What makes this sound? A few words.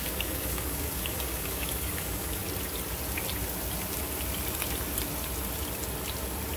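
frying food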